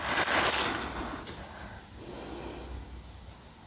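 A short breathy rush of air in the first second, like a sharp exhale or snort through the nose, then only faint room noise with a low hum.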